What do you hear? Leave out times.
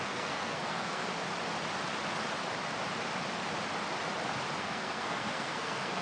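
Steady, even rushing of running water, unbroken and unchanging.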